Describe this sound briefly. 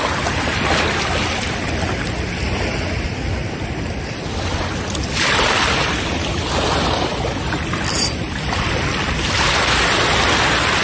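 Wind buffeting the microphone as a steady low rumble.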